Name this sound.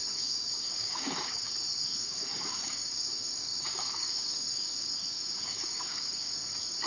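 wading footsteps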